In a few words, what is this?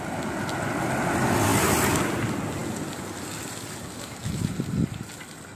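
wind noise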